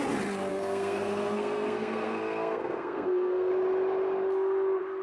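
Sports car engine revving under acceleration, its note climbing slowly, then changing abruptly about three seconds in and holding a steady pitch before starting to fade near the end.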